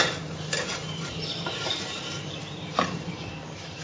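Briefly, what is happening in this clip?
A spatula scraping and clicking against a flat dosa pan as a topped bread toast is slid up and lifted off, with a few sharp clicks over a faint sizzle of butter frying.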